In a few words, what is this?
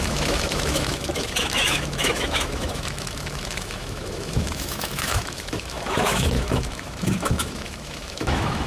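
lego bricks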